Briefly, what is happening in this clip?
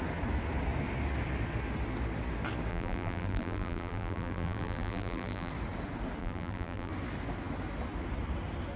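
Steady rumble of road traffic and a light-rail train running on the track, with no clear single event.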